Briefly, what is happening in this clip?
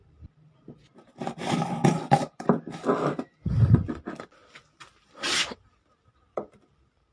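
Containers being handled and put back on a shelf: scraping, rustling and clicks of plastic jars and a steel pot.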